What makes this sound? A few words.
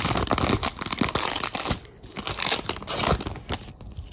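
card pack wrapper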